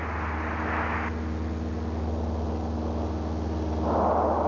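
Steady drone of an aircraft engine heard from inside the cabin, with a rushing hiss over it that cuts off about a second in and swells again near the end.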